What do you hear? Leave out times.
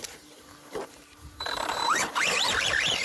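Arrma Big Rock RC monster truck's electric motor whining as it is throttled up and eased off, with tyre noise, the pitch sliding up and down.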